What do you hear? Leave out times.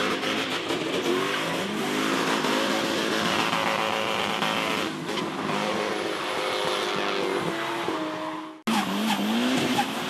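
Drift cars sliding sideways: engines revving hard, their pitch swinging up and down as the throttle is worked, over the screech of spinning tyres.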